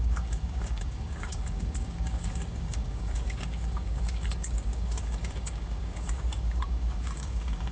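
A person gulping water from a plastic bottle: a steady string of small clicks and crackles from the swallowing and the thin bottle, over a low rumble.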